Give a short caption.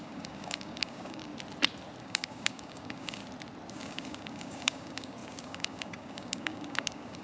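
Wood bonfire crackling, with sharp irregular pops of burning logs over a steady low rush.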